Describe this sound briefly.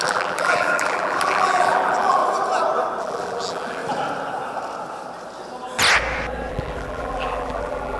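Men's indistinct shouts and chatter in a large echoing indoor hall during a game of football.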